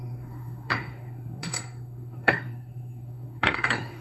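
Steel spoons and dishes clinking against a glass bowl: a few sharp clinks about a second apart, then a brief clattering rattle near the end.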